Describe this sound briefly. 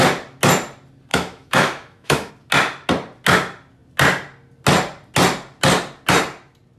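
Mallet blows on wood, driving a tenoned rail down into its mortise during dry assembly of the frame.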